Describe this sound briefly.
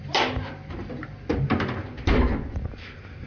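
Refrigerator doors being shut: a series of knocks and clunks.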